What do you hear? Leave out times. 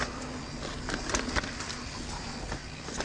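Mountain bike rolling along dirt singletrack: steady tyre noise on the dirt, with frequent sharp clicks and rattles from the bike over bumps and roots.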